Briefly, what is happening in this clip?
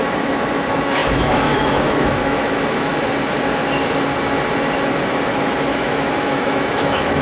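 Mazak CNC lathe running its automatic cycle with a steady machine hum.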